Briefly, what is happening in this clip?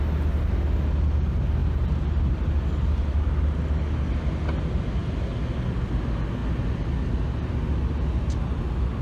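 Steady low rumble of a motor vehicle on the road, engine and tyre noise.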